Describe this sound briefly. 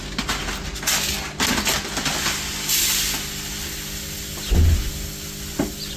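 Dry pink lentils poured from a plastic packet into a plastic measuring cup and basin.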